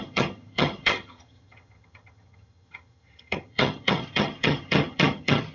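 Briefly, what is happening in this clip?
Hammer striking a steel pin punch to drive the roll pin out of a sewing machine's balance-wheel shaft, metal on metal.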